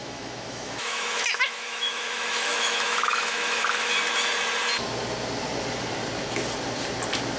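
Steady machine-like hum with a couple of sharp metallic clinks about one and a half seconds in, as a stainless steel mixing bowl knocks against a steel cake pan while batter is poured.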